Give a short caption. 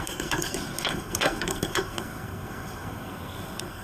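Small brass blowtorch fittings being handled and screwed together by hand.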